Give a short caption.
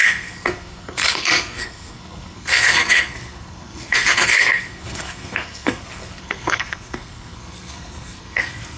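Flintknapping: a stone rubbed in short rasping strokes along the edge of a stone preform, with light clicks and taps of stone on stone in between.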